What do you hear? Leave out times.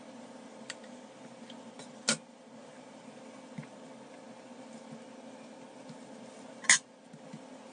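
Kitchen utensils knocking and clicking now and then on a granite countertop, a knife and a rolling pin used on dough, over a steady low hum.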